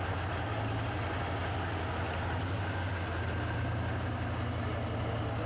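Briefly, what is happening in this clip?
Diesel engine of a Tatra 6x6 trial truck running with a steady low drone as the truck crawls slowly over a rough slope.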